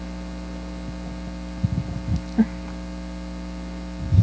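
Steady electrical mains hum from the sound system between spoken phrases, with a few soft low thumps in the middle and a louder low thump near the end.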